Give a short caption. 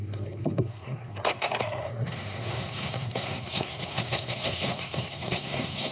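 Cloth rustling and rubbing over a metal bucket.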